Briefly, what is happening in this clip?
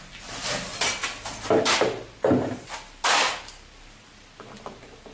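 Assembly handling noises: plastic wrapping rustling and a scattering of sharp knocks and clicks as the lawnmower's handlebar and screws are fitted.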